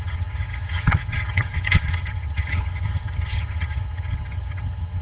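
Snowboard riding through deep powder, a steady low rumble with a faint hiss of snow spraying over the camera. One sharp knock comes a little over half a second in, with two fainter ones after.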